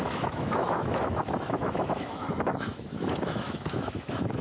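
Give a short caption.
Mountain bike riding fast over a hard-packed dirt trail: steady tyre and wind noise on the microphone, with frequent short rattles and clacks from the bike over the bumps and jumps.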